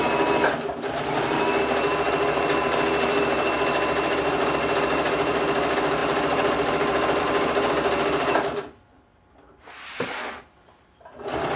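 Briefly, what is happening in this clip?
Electric household sewing machine running steadily as it stitches a seam through layered fabric.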